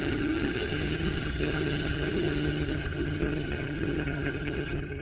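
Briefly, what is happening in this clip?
Rally car's engine running hard on a bumpy dirt track, its pitch climbing and dropping again and again with the throttle and gear changes, over a constant rumble of tyres and suspension on rough ground.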